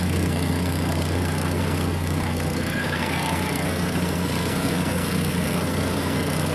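Small gasoline engine of a vibratory plate compactor running steadily with a low, even hum as the plate tamps down a freshly laid hot-asphalt patch.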